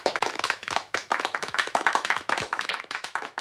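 A small audience clapping, the separate claps easy to pick out, gradually thinning and fading toward the end.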